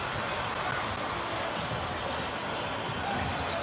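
A basketball being dribbled on a hardwood court over a steady haze of arena crowd noise.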